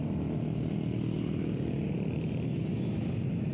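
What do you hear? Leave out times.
Yamaha Jupiter MX motorcycle engine running steadily while riding at cruising speed, under a constant rush of wind and road noise.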